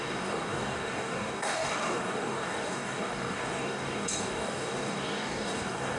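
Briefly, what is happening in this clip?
Spinach blanching in water boiling in a frying pan on a gas stove.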